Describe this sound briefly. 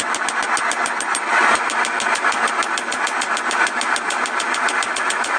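A small engine running steadily.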